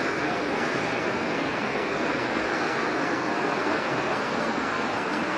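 Shallow mountain river rushing steadily over rocks.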